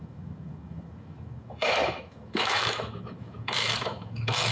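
Socket ratchet clicking as it is worked back and forth on a 17 mm rear axle nut to loosen it. After a quiet start, a single sharp crack comes about one and a half seconds in, followed by four short bursts of ratcheting.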